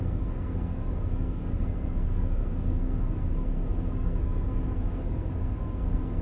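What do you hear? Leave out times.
Interior sound of a diesel multiple-unit passenger train under way: a steady low rumble of wheels on track and running gear.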